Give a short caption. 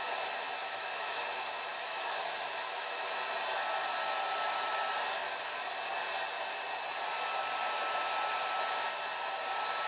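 Paint being sprayed onto a motorcycle side panel: a steady hissing rush of air and paint mist that runs without pause, swelling slightly now and then.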